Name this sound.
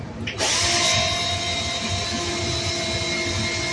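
drill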